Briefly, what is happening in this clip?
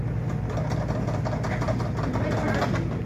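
Indistinct talking over a steady low hum.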